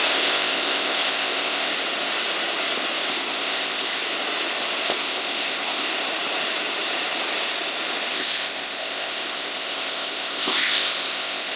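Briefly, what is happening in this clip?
Double-action airbrush spraying, a steady hiss of compressed air.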